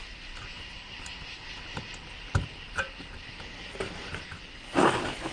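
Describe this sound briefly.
Small metal clicks and taps as a retaining clip is worked into a valve body bore on a 4L60 transmission.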